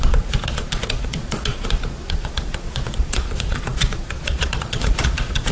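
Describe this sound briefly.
Touch-typing on a Logitech MK235 wireless keyboard's low-profile membrane keys: a quick, uneven run of key clicks.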